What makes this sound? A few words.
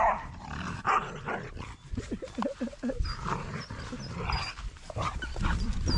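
puppy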